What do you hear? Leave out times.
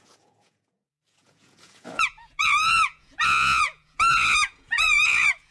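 A short, rough rhinoceros snort.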